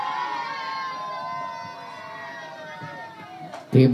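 Several distant voices overlap, and one holds a long high wavering call that slowly falls in pitch before fading.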